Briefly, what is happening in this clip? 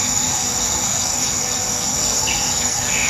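Steady high-pitched chorus of insects, like crickets, with a few short chirps scattered through it.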